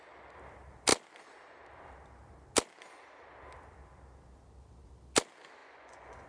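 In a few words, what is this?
carbine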